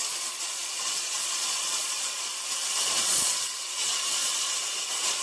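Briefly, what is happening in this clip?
8-inch Milwaukee metal-cutting circular saw cutting through 3/16-inch steel plate: a loud, steady screech with a high whine.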